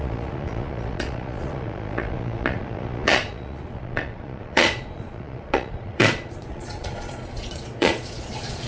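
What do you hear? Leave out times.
A heavy kitchen knife striking a whole mature coconut, about a dozen sharp knocks at an uneven pace, to crack the hard shell open.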